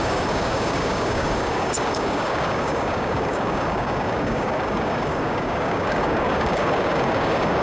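A steady, even rushing hiss, like wind or running water, with a single short click about one and a half seconds in and a slight swell near the end.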